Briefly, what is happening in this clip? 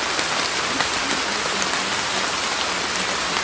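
Steady recorded rain, an even hiss of falling drops at a constant level. It serves as the masking track of a subliminal affirmation recording.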